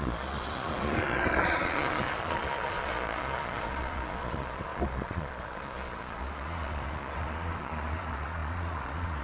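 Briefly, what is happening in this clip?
Street traffic.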